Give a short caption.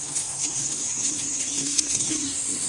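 Flies buzzing around a fresh dung pile, a steady, slightly wavering hum, over a constant high-pitched insect drone.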